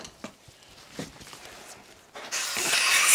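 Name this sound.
air blow gun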